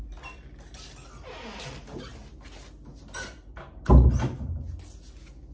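Soft-soled suede slippers stepping on a wooden floor, with light scuffs and clicks and one loud low thump about four seconds in.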